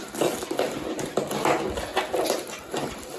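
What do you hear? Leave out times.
Taped cardboard box being torn open by hand: tape and cardboard flaps ripping and rustling in irregular bursts.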